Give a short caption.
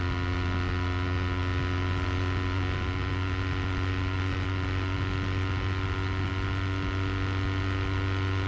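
Motorcycle engine under way, its pitch climbing slowly as it pulls.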